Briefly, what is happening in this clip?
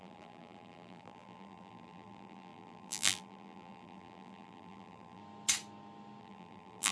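Steady electrical hum from the arc lamp's home-built transformer power supply.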